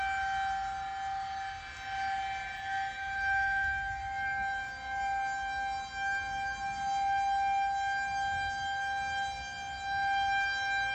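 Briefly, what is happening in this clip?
Federal Signal 2001-130 outdoor warning siren sounding a steady tone for a tornado warning.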